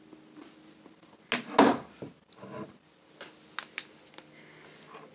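Handling noise: scattered light clicks and taps, with a sharp double knock about one and a half seconds in that is the loudest sound.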